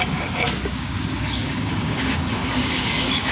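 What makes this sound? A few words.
hacksaw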